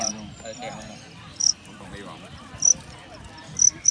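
Male fighting cricket chirping: a few widely spaced chirps, then a quicker run of chirps near the end. Its opponent has just run from the fight, and a winning cricket typically sings like this.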